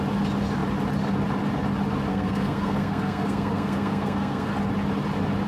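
Samsung top-load washing machine running mid-cycle, its drum turning a load of towels, with a steady motor hum.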